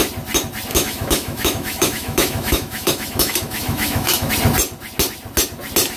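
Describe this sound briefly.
Hand hammer striking a steel cleaver blade held on a round steel anvil block while it is hand-forged.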